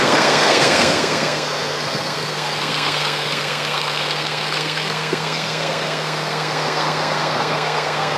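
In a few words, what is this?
surf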